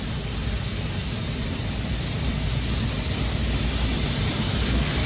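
Steady hiss with a low rumble from a new Indian Railways electric locomotive rolling along the track, slowly growing louder; no horn sounds.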